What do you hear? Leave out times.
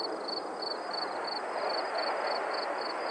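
Jet engine noise from Blue Angels F/A-18 Hornets flying past.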